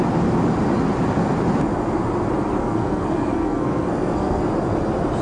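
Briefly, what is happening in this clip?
Airbus A380 cabin noise in flight.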